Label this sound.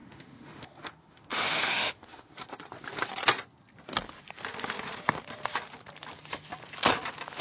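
dryer vent duct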